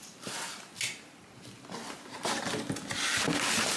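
Cardboard food box being handled and opened, scraping and rustling, with a sharp tap about half a second in and a louder knock near the end.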